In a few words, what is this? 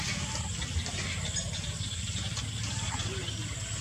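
plastic rustling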